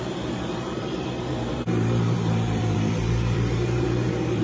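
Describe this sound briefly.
Dyson V11 Absolute cordless stick vacuum running steadily, its motorised brush-bar cleaner head working over carpet.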